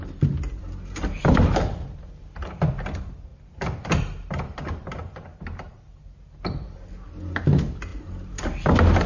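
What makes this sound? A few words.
screen door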